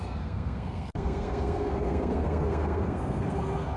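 Steady low rumble of outdoor background noise with a faint hum, broken by an abrupt cut about a second in.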